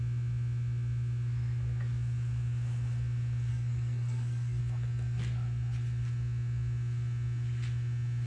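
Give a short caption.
Steady low electrical mains hum.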